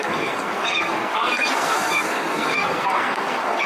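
Birds calling repeatedly in short, high calls over a steady outdoor background hiss.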